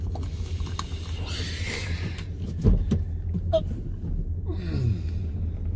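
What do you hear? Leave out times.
Truck engine running low and steady, heard from inside the cab while crawling over a rough dirt road, with a loose clicking rattle and knocks as it bumps along.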